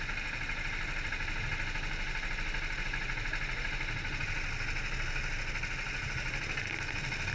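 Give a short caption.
Go-kart engine running, heard from a camera mounted on the kart itself.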